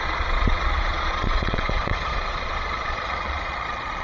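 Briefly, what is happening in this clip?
Ford Escape's 1.6-litre EcoBoost four-cylinder idling steadily, freshly refilled with oil, heard from underneath the car.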